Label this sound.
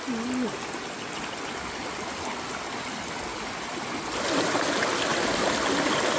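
river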